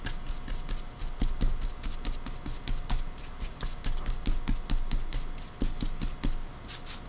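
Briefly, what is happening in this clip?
Flat paintbrush working acrylic paint: bristles scratching and scrubbing across paper and the palette in quick strokes, with short pauses.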